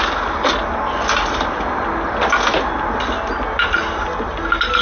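Irregular clinks, knocks and clatters of hard objects being handled, over a steady hiss.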